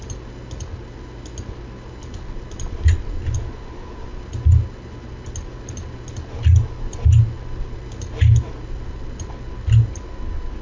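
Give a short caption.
Computer mouse clicking at irregular intervals, with dull low thumps between and under the clicks.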